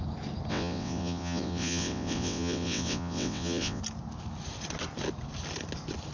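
Scissors snipping through a chicken's flight feathers as its wing is clipped: a quick, irregular series of sharp snips.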